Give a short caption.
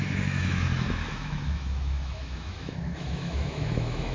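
Street traffic: a steady low engine rumble.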